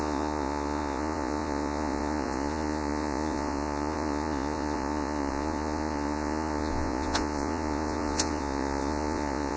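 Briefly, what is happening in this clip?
Kubota B7100 sub-compact tractor's three-cylinder diesel engine running at a steady speed while its B670 backhoe arm crushes a pile of brush. Branches crack and snap now and then.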